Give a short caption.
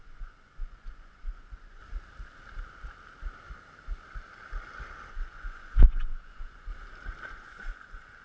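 Spinning reel being cranked on a lure retrieve.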